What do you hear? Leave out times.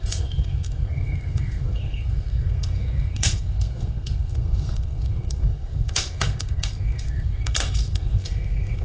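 Irregular sharp clicks and taps of wooden skewers and hands against a bamboo cutting board as raw chicken and pepper pieces are pushed onto the skewers, over a steady low hum.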